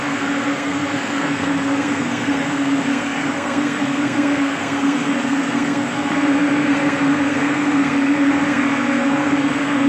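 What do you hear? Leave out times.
Ring spinning frames running in a cotton mill: a steady, loud machine drone of spinning spindles and drafting rollers, with a strong low hum and a few steady higher tones.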